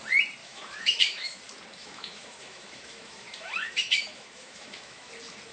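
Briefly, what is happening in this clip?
Javan mynas (jalak kebo) calling: a few short rising whistles.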